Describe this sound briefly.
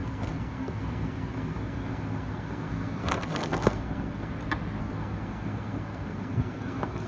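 Cardboard LEGO set box being handled and turned over in the hands.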